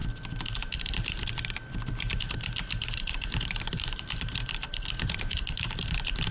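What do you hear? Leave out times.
Fast typing on three mechanical keyboards in turn, a dense run of key clacks. First a modded Royal Kludge RK61.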